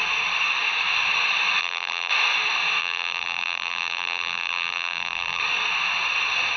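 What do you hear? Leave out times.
Steady static hiss from the speaker of a small RW08-11 AM/FM kit radio, tuned off-station between stations while under test.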